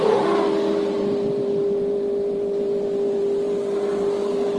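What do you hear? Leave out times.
A steady motor-like hum holding one pitch.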